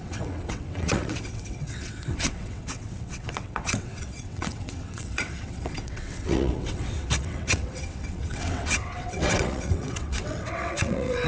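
Flat hoof-trimming blade paring horn from a donkey's hoof, with irregular crisp cutting clicks and scrapes. The sharpest cuts come about half a second in and twice more a few seconds later.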